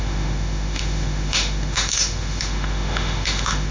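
Scattered light clicks and crinkles of a paper nail sculpting form being handled, over a steady low hum.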